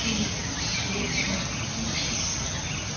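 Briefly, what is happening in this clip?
Outdoor background ambience: a steady low rumble and a high hiss, with faint bird chirps scattered through it.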